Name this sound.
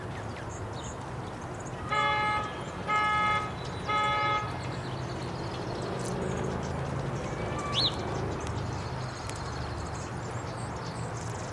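car horn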